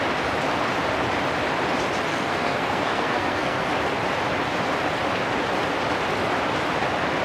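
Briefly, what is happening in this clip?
Steady rain falling on corrugated metal roofs: an even, unbroken hiss with no separate drops or knocks standing out.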